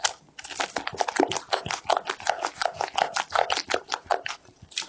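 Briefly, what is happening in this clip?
Silicone spatula stirring thick batter of pancake mix, milk and matcha powder in a glass bowl: wet squelching strokes and scrapes against the glass.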